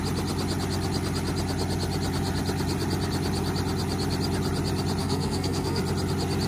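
Robinson R44 Raven helicopter running on the ground, its piston engine going and two-blade main rotor turning with a steady, rapid beat.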